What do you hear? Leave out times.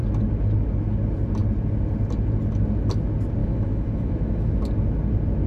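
Car driving on a rough dirt road: a steady low rumble of engine and tyres, with scattered short clicks and knocks from the bumpy road surface.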